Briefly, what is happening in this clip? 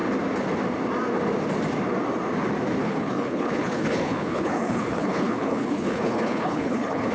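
Seoul Subway Line 7 train running through a tunnel, a loud steady rumble heard from inside the car.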